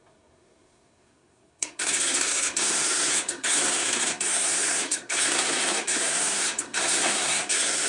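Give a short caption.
Western Electric step-by-step (Strowger) line finder switches running: a loud, rapid mechanical clatter of stepping magnets and relays driving the wipers across the contact bank.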